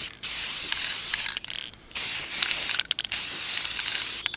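Aerosol spray paint can spraying: a loud hiss in three or four bursts, with short breaks between them as the nozzle is released and pressed again.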